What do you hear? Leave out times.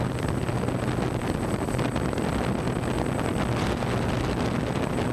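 Multirotor drone's motors and propellers hovering, heard from its own onboard camera: a steady low hum under a loud, even rushing noise, with a faint high whine.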